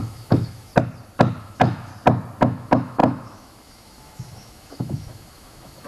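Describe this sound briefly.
Wood being struck hard with a tool.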